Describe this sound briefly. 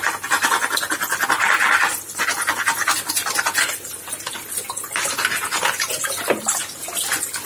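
Green-lipped mussel shells clicking and scraping against one another and the colander as wet gloved hands handle them to pull off the beards, in a rapid, irregular patter of small clicks and rasps over a trickling tap.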